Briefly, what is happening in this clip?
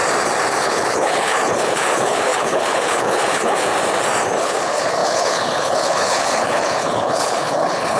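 MAPP gas hand torch burning with a steady rushing roar as its flame heats scrap 14k gold in a clay casting crucible.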